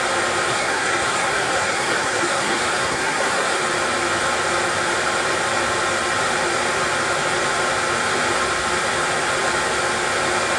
Sound effects > Objects / House appliances
Japanese-style toilet seat drying function
This is the drying function recorded from a Japanese-style toilet seat (bidet).
seat, Japanese, drying, style, toilet, bidet